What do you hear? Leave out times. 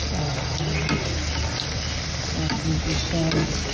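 Banana halves frying in hot oil in a pan, a steady sizzle, with several sharp clicks and knocks of a utensil against the pan as the pieces are turned.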